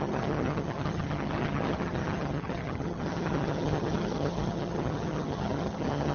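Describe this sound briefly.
A 400 cc 4x4 ATV's engine running steadily at full speed, about 70 km/h, as a constant low drone mixed with wind noise.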